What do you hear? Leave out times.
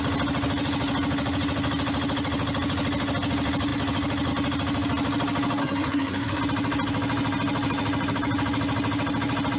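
Small inboard engine mounted in a wooden fishing boat's hull, running loudly and steadily during a test run.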